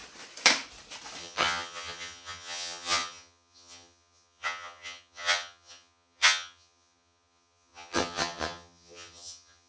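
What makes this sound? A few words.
plastic spools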